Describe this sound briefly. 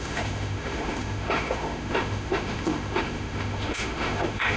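Eating sounds: scattered wet mouth clicks and smacks from chewing and sucking soup off the fingers.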